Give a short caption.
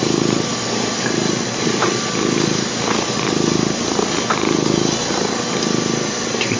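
Long-haired domestic cat purring steadily close to the microphone.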